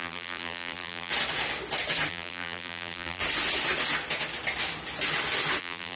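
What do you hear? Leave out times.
Coins clinking and rattling in a coin-pusher arcade machine as coins are fed into the slots and drop onto the moving coin shelves.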